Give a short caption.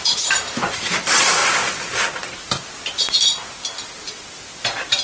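Scattered metallic clicks and clinks of small brass steam fittings being handled and fitted by hand, with a few short rustles.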